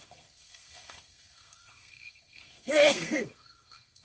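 A man coughs once, loud and harsh, about three seconds in.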